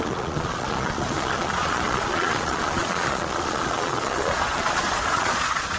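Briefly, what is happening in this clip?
Wind rushing over the microphone together with the hiss and scrape of skis on packed snow, rising and falling in gusts with deep buffeting rumbles now and then.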